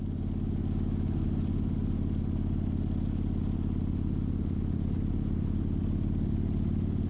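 Harley-Davidson V-twin motorcycle engine running steadily at cruising speed.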